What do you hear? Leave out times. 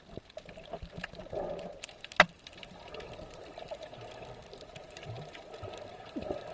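Underwater sound as picked up by a submerged camera: a steady muffled rush of water.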